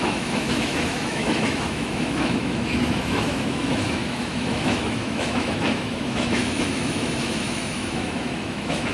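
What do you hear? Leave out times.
Passenger train coaches rolling on the track, heard from on board: a steady rumble with wheels clicking irregularly over rail joints and points.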